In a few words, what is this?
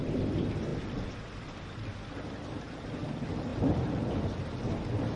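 rain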